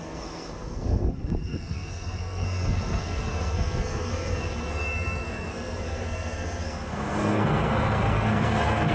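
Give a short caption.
NJ Transit commuter trains passing in a series of short clips: a steady rumble of locomotive engine and wheels on rails.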